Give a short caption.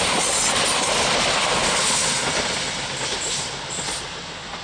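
Siemens Desiro electric multiple unit (OSE class 460) passing close.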